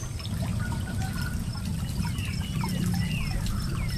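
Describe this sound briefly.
Stream water running and trickling over rocks.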